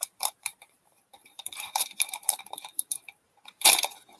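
Foil wrapper of an Upper Deck hockey card pack being picked up and crinkled, then torn open about four seconds in with a sharp crackling rip. A few light clicks of card handling come first.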